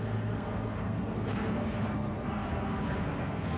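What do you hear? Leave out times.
Four-engine Lockheed C-130 Hercules turboprop flying low overhead, a steady propeller drone.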